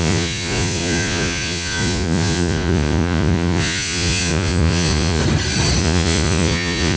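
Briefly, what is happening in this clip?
Freight cars of a Norfolk Southern train rolling steadily past: steel wheels running on the rail with thin high squealing tones over the top and occasional clicks as wheels cross rail joints.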